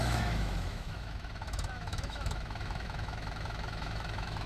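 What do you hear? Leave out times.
Mahindra 475 DI tractor's four-cylinder diesel engine running under load as the tractor works through loose, freshly dug soil in a trench.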